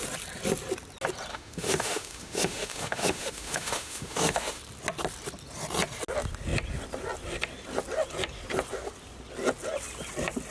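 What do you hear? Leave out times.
Tomatoes and green chillies are washed in a steel bowl of water.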